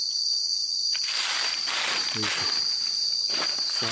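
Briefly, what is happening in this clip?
Steady, high-pitched chorus of insects droning in the forest.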